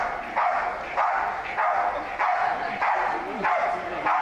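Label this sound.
dog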